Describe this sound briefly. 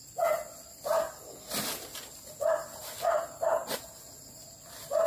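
An animal calling repeatedly.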